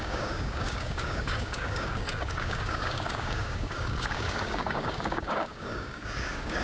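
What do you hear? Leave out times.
Mountain bike descending a dirt trail at speed: tyres rumbling over packed dirt and wind buffeting the rider-mounted camera microphone, with occasional knocks as the bike hits bumps.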